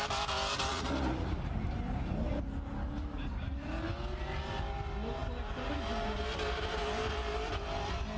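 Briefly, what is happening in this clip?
Drift cars at full throttle, the engine pitch rising and falling continuously as they slide around the course, with tyres squealing and skidding.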